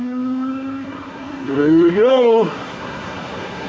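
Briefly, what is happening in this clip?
A power drill runs in short bursts at the frame of an AC Infinity Airlift T16 shutter exhaust fan.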